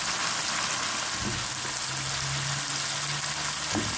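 Tomato-and-spice masala sizzling in hot oil in a nonstick wok as cubes of peeled brinjal (eggplant) are tipped in, with a few light knocks near the end.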